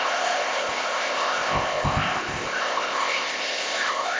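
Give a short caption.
Handheld hair dryer running steadily, blowing air over a wet dog's coat: a constant rush of air with a steady whine.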